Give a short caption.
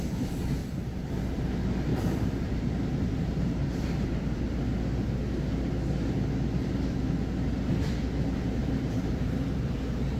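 Commuter train passenger coach running along the track, heard from inside the car: a steady low rumble of wheels on rail.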